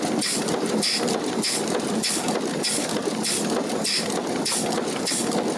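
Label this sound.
stamping press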